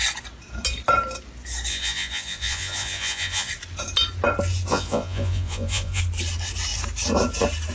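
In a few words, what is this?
scrubbing brush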